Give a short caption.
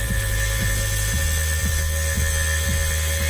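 Scroll saw running, its fine blade cutting fretwork in thin plywood: a steady motor hum and whine.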